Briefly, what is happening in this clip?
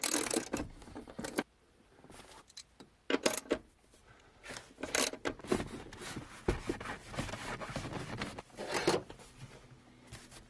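Irregular metallic clinks and jangles, with rubbing and scraping, as a car's rear seat bottom is unbolted and its cushion pulled free and lifted out.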